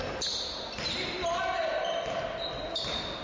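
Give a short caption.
Basketball shoes squeaking on a hardwood gym floor in many short, high-pitched chirps, with a basketball being dribbled, in a large reverberant hall. Players' voices can also be heard.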